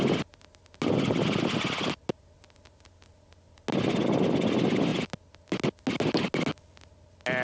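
Bursts of rushing noise about a second long on a Robinson R22 helicopter's intercom, several times, each switching on and cutting off abruptly as the voice-activated mic gate opens and closes. A faint steady hum fills the gaps between bursts.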